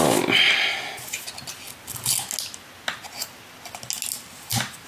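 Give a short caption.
Scattered clicks and plastic rustling as fingers work the pump top of a plastic bottle.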